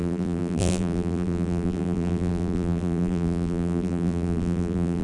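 Steady low hum over room noise, with a single short click about half a second in.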